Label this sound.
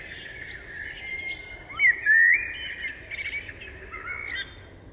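bird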